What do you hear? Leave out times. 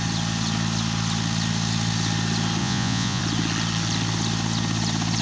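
Ambulance helicopter running steadily on the ground: a loud, constant low engine and rotor hum.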